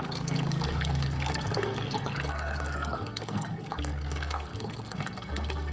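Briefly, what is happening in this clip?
Water pouring and splashing into a koi pond, a steady rushing splash.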